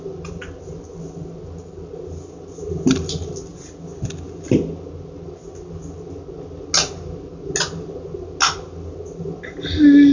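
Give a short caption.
Pink fluffy slime being poked and squeezed by hand.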